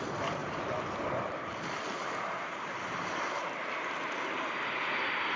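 Formation of Aermacchi MB-339 PAN jet trainers, each with a single Rolls-Royce Viper turbojet, passing overhead: a steady rushing jet roar that grows louder near the end, with a faint high whine falling in pitch.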